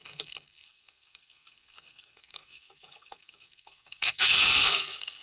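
Kayak hull running aground on a leaf-covered creek bank: one loud scrape and crunch, under a second long, about four seconds in.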